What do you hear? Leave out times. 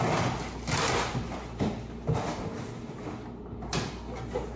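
Rustling, knocking and clattering of kitchen things being unpacked and put away in lower cabinets.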